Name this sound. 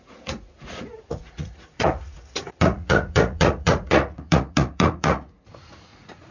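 hammer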